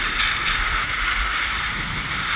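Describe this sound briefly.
Steady scraping hiss of a rider sliding fast over packed, groomed snow, with wind buffeting the microphone as a low rumble underneath.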